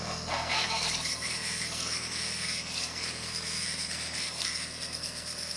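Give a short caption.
A small electric air compressor running with a steady hum while a long-nozzle blow gun hisses in surging blasts, blowing water off a freshly washed engine block's cylinder walls to dry them.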